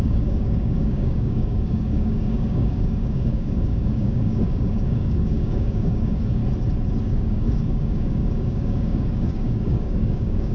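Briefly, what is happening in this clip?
Steady road noise of a vehicle driving at highway speed, heard from a dash cam inside the cabin: a constant low rumble of tyres and engine with a faint steady hum.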